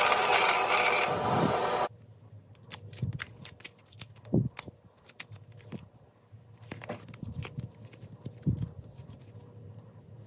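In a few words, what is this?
bandsaw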